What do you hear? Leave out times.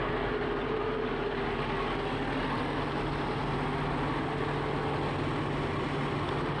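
JCB Fastrac 8310 tractor's diesel engine running steadily as the tractor drives along, pulling a tanker trailer.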